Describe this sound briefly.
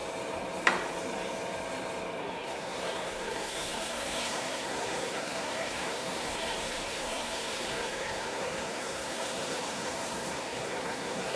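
A water-cooled grinding wheel turns with a steady hum while a steel knife blade is pressed against it, giving a wet, rasping grind.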